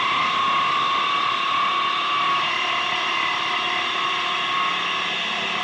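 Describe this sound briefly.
Corded electric drill running steadily with a diamond core bit grinding through wet glass, a high wavering whine over the motor's drone.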